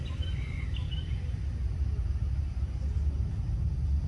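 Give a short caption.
Outdoor ambience: a steady low rumble.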